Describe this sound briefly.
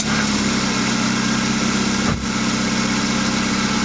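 Chevy Prizm engine idling just after being started, driving the belt and the AC compressor on its newly replaced clutch bearing.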